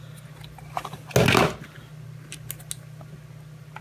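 Small clicks and handling noise as a driver bit is changed in a cordless drill/driver's chuck, with one short, loud clatter about one and a half seconds in.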